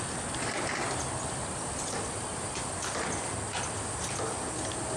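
Hoofbeats of a horse trotting under a rider on a sand arena footing: soft thuds at uneven intervals, about one every half second to a second, over a steady hiss.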